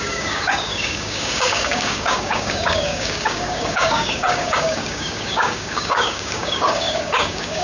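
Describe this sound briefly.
Chickens clucking, with short pitched calls mixed among many short sharp clicks or taps.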